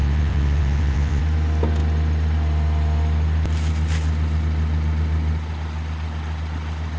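A heavy diesel engine idling steadily, a low even hum that comes in abruptly just after the start and drops slightly in level about five and a half seconds in.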